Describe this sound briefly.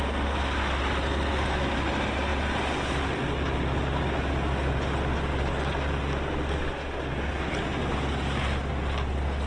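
Bobcat T590 compact track loader's diesel engine running steadily with a deep hum as the machine drives and turns.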